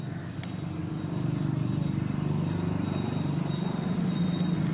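A motor vehicle's engine running steadily, its hum growing louder about a second in.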